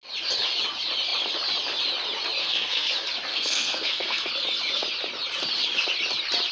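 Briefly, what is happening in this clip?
A flock of brown laying hens in a coop makes a steady, dense chatter of many short, high-pitched calls and clucks.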